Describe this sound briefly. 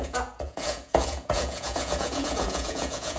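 A whole onion being grated by hand over the bamboo teeth of an oni-oroshi grater, a rasping scrape.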